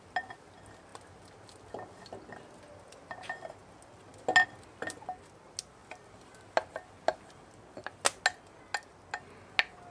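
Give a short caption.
Metal cooking utensils clinking and tapping on a hot steel brasero plate while vegetables are stirred: a string of irregular, sharp clinks.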